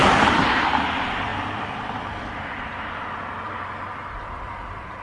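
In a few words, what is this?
vehicle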